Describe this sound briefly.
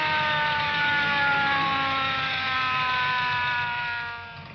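A car engine running at speed over road and wind noise.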